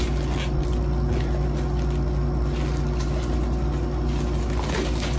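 Plastic courier pouch rustling and crinkling as it is cut open with scissors and handled, with one louder crinkle about four and a half seconds in, over a steady low hum.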